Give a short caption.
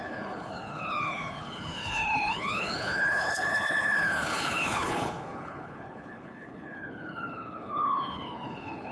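Police car siren wailing, sweeping up and down over and over.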